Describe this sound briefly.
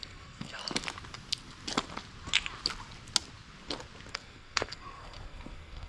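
Footsteps on a path of loose flat stones, with irregular sharp clicks as the stones shift and knock together underfoot.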